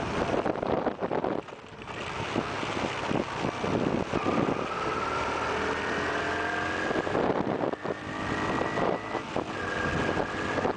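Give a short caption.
Honda CT110 postie bike's small single-cylinder four-stroke engine running under way, the revs climbing and falling.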